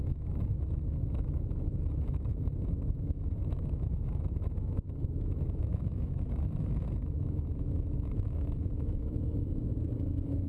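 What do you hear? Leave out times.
BMW E36 320i's straight-six engine running under track driving, heard from inside the cabin over dense road noise.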